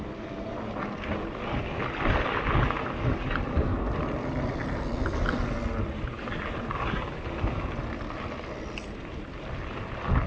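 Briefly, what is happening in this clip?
Mountain bike being ridden on a dirt singletrack: tyres rolling over dirt and grass, with irregular knocks and rattles from the bike over bumps and wind on the microphone.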